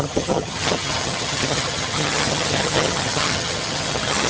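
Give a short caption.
Wind buffeting the phone's microphone over the rush of open-sea waves along a moving motorboat's hull, in gusts, with a low engine hum underneath.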